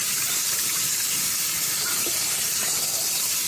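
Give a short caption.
Kitchen tap water running steadily onto whole tilapia in a bowl in the sink, a constant hiss. A few short knocks and clicks are heard.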